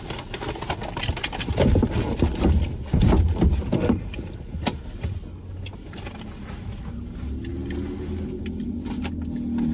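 Paper bag and paper food wrappers rustling and crinkling as takeout is unpacked, with a few heavier handling thumps in the first few seconds. After that the crinkling thins out and a steady low hum grows louder toward the end.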